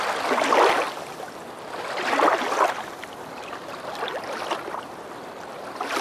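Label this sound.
animal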